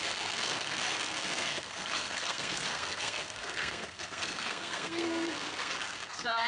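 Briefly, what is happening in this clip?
Inflated latex twisting balloons rubbing and creaking against each other as one is wrapped round and round a balloon sculpture's body to thicken it. There is a steady crinkly rubbing throughout.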